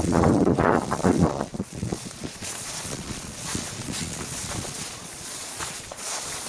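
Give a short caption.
Footsteps through grass and gravel as someone walks around a parked pickup whose engine is off.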